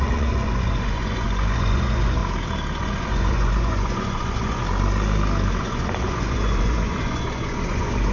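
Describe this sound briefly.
Diesel engine of a heavily loaded sugarcane truck pulling slowly under load, a deep low rumble.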